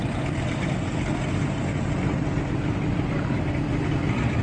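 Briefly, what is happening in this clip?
Engines of several classic cars and hot rods idling and running at low speed as they pull slowly past in a line, a steady low engine sound with no revving.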